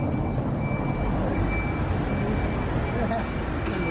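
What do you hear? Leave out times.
City street traffic and crowd chatter: motor vehicles running along the road under people's voices.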